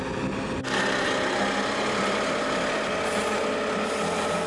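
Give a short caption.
GO Transit double-decker bus running with a steady engine hum.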